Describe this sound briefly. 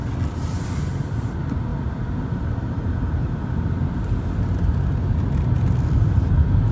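Small car driving slowly, heard from inside the cabin.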